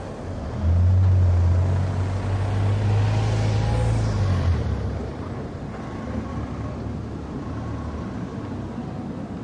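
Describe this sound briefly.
City street traffic.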